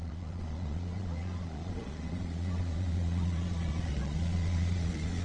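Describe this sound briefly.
Passenger railcar arriving at a platform, its engine running with a steady low drone that grows louder as the train draws alongside.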